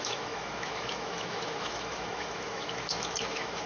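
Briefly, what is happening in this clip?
A thin stream of tap water trickling into a stainless steel bowl, with scattered drips, splashes and wet rubbing as blanched pufferfish pieces are rinsed and rubbed clean with a cloth in the water.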